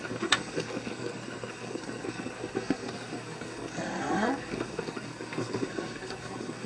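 A pot of liquid bubbling steadily on the stove, a continuous patter of small bubbles. A short rising hum comes about four and a half seconds in.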